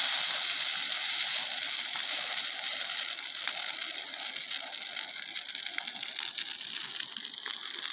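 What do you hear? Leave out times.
A burning pile of cut brush crackles with scattered sharp pops.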